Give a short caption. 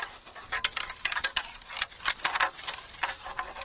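Two red deer stags fighting with antlers locked.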